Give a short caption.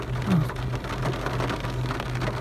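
Rain falling steadily.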